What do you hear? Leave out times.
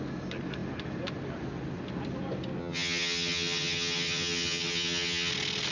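A hand-held power tool is used on the engine's rocker arms.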